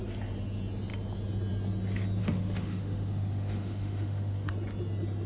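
Steady low electrical hum of a running kitchen appliance, with a few faint short clicks over it.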